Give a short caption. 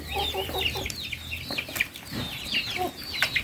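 Chickens clucking, with a steady stream of short high chirps.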